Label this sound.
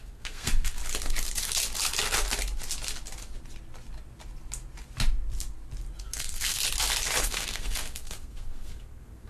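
card pack wrapper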